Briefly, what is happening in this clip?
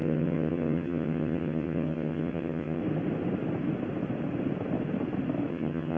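Space Shuttle Challenger's rocket exhaust during ascent: a steady, even rumble of noise heard through narrow, band-limited broadcast audio.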